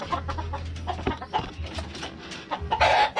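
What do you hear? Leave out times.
Chickens clucking, with many short clicks and knocks and a low rumble that comes and goes.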